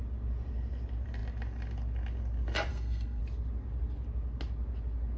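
Handheld tape cutter trimming washi tape along a paper planner page: faint scraping and light ticks, with a sharper click about three seconds in and another near the end, over a steady low hum.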